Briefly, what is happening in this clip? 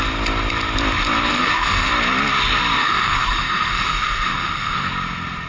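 Yamaha dirt bike engine heard from the rider's seat, running at low throttle over rough ground.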